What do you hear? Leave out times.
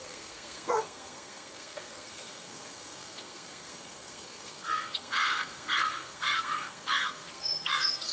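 Outdoor rural ambience: a steady hiss with birds calling in repeated short notes, in two spells.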